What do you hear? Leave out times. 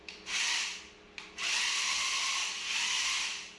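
Toy remote-control stunt car with mecanum-style wheels.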